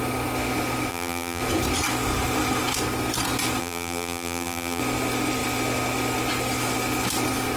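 A handful of sharp plastic clicks as the switches on an MTC portable cassette recorder are worked, the record/play switch among them, over a steady low electrical hum. The clicks fall about one and a half seconds in, a quick cluster just after, and again near the end.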